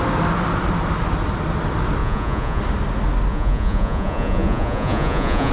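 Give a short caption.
A large motor vehicle's engine running steadily amid road traffic noise.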